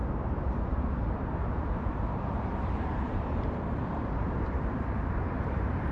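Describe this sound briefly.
Steady, dense road traffic: many cars passing continuously on a wide multi-lane avenue, with a constant low rumble.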